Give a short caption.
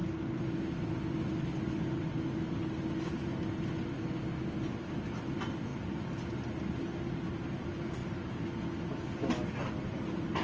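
Steady cabin drone inside a Boeing 787 Dreamliner on the ground, heard at a front window seat.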